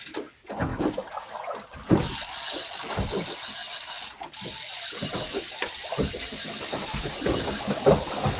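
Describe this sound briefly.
Fishing reel being cranked in with a fish on the bent rod, its gears ticking irregularly.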